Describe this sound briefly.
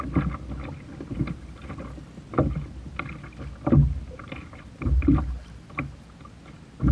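Waves slapping against a plastic kayak's hull under a low rumble, with scattered irregular knocks and clicks while a rod and reel fight a hooked striped bass.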